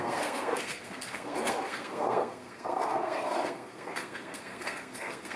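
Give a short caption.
Three-week-old puppies whimpering and squeaking in short, irregular high calls, scattered through the whole stretch, with light clicks and scratches in between.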